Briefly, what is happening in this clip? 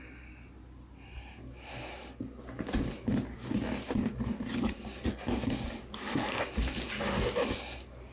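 Cardboard shoe box being handled and opened: irregular knocks, scrapes and slides of the box and lid.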